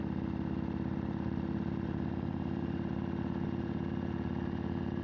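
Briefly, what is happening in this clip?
Yamaha Road Star V-twin cruiser with loud pipes running at a steady pace under throttle.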